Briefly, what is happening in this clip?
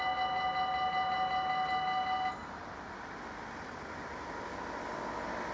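Dutch level-crossing warning bell ringing in quick, even pulses.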